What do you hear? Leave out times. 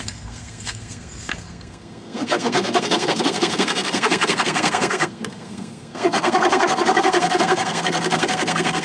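Corona RazorTOOTH hand pruning saw cutting through a tree branch in several bouts of quick back-and-forth strokes, with short pauses and a few knocks between cuts.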